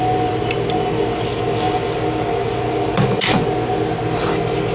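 A hand-held metal lime squeezer is pressed over the bowl, then gives two sharp metallic clacks a little past three seconds in as it is set down. A steady hum runs underneath.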